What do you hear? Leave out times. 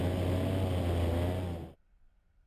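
Paramotor engine and propeller running loudly, the pitch wavering up and down with the throttle.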